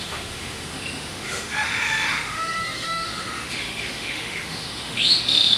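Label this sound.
rooster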